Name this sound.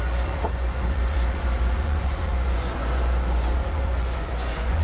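diesel engine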